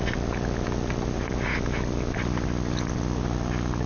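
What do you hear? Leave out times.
Underwater ambience recorded through a camera's underwater housing: a steady low hum with a constant high whine and scattered faint clicks and ticks.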